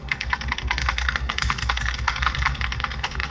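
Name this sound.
computer keyboard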